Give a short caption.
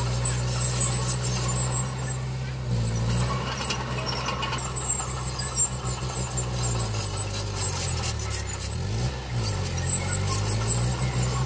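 Diesel engine of a small crawler bulldozer running steadily under load.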